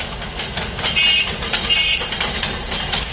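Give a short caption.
New York subway trains on elevated track: an R160 F train pulling out and a track geometry car rolling past, a steady loud rumble and clatter of steel wheels on the rails.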